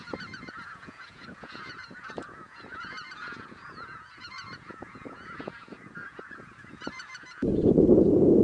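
A flock of wild geese calling overhead: many short, overlapping honking calls with no pause between them. Near the end a loud, low rushing noise cuts in suddenly and drowns them out.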